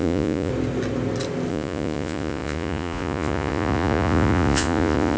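Small plastic clicks from a sports camera and its plastic cover being handled and fitted together, half a dozen scattered ticks with the sharpest near the end, over a steady background hum.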